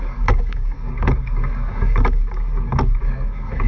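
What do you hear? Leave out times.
Racing eight rowed hard, heard from the hull.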